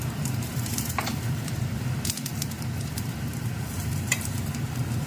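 Egg-dipped bread slices frying in oil in a frying pan: a steady sizzle, with a few sharp clicks of a metal spoon and spatula against the pan.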